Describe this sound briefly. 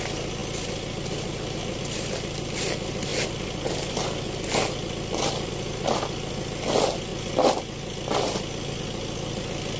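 Loose oil palm fruitlets being scraped up by hand and dropped into a woven basket.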